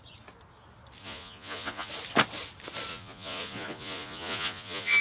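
Scattered soft knocks and rustles of handling and movement, then near the end a telephone starts ringing, a steady high-pitched ring.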